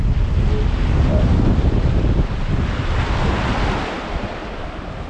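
Small waves breaking and washing up a coarse sand beach, with wind buffeting the microphone. A wave surges up the shore about three seconds in, then the wash eases off.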